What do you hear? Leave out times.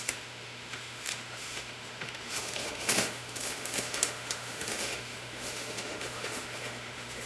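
Large sheets of paper rustling and crinkling as they are handled and folded, with sharp crackles now and then.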